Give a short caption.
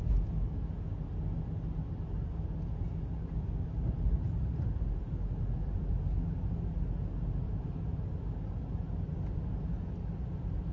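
Steady low rumble of a car's engine and tyres while driving along a road.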